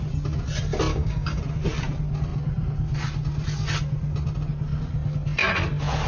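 Kitchen clatter: dishes and utensils clinking now and then, with one sharp, loud clank a little over five seconds in.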